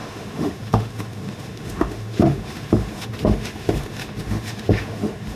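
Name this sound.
spoon stirring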